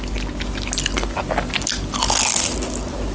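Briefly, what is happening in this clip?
Close-miked biting and chewing of a crispy breaded fried chicken strip.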